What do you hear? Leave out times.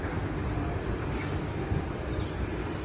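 A steady low rumble.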